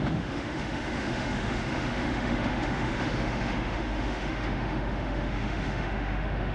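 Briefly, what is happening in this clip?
Ex-DB Class 624 diesel multiple unit running along the line: a steady low engine rumble with the wheels clicking over the rail joints.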